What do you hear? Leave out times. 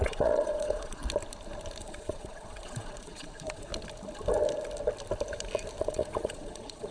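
Seawater splashing and sloshing against the camera at the surface.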